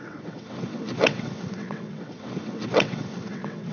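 An iron club striking a golf ball off fairway turf, a sharp click, heard twice about two seconds apart.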